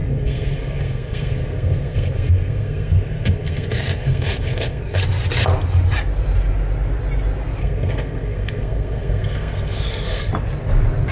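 Kitchen knife slicing through a fresh ginger root and knocking on a wooden cutting board: a few separate cuts, the loudest about halfway through.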